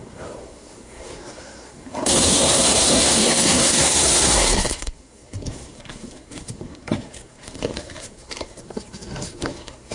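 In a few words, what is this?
power drill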